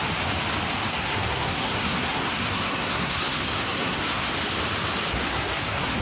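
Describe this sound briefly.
Small garden waterfall splashing over rocks into a pond, a steady rush of falling water.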